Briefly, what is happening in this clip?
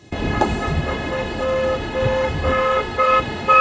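A vehicle horn sounding over street noise: a string of short toots.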